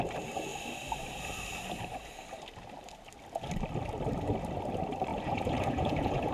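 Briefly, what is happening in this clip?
Scuba diver breathing through a regulator, heard through an underwater camera housing.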